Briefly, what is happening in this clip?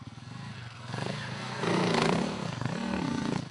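Off-road trail motorcycles riding past on a dirt track.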